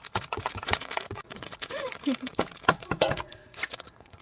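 Crinkling and crackling of small plastic seasoning sachets being squeezed and shaken out over a steel mixing bowl, a quick irregular string of sharp clicks.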